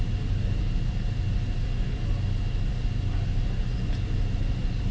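Steady low machine-shop hum with a faint, steady high whine above it, and a faint click about four seconds in. The lathe's spindle is not yet turning.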